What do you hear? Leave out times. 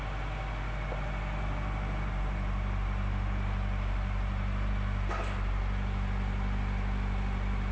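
A 2014 Honda CB1100's air-cooled inline-four engine idling steadily, just started.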